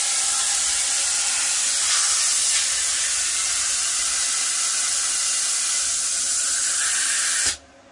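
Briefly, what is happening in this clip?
Jasic Cut 45 plasma cutter on a CNC table, cutting steel plate: a loud hiss of the plasma arc and compressed air.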